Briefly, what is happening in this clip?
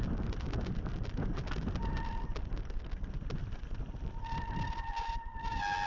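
Mountain bike rattling and clattering down a rough, wet track, with wind on the microphone.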